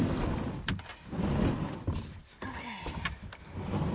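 Pelican Argo 100XR kayak being paddled on calm water: a low, uneven rumble that swells and fades, with a few sharp knocks, one about a second in and another about three seconds in.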